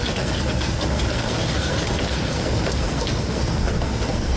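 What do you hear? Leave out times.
Rain pattering on a bedroom window, heard from inside: many small irregular taps of drops striking the glass over a steady low background noise.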